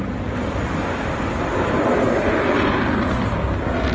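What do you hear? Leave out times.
Fighter jet engines in a display flight, a loud, steady rumbling roar.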